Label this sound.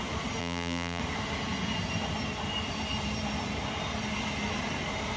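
electric train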